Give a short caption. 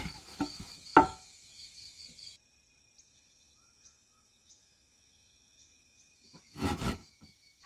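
Hammering on wood.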